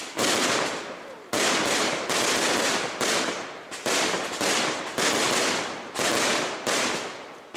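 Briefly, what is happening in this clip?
Aerial fireworks bursting overhead in a continuous barrage: a dense wash of bangs and crackle.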